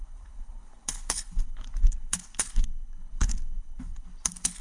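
Handling noise as the recording camera is picked up and moved: a run of sharp clicks and knocks, about a dozen over a few seconds, over a low rumble.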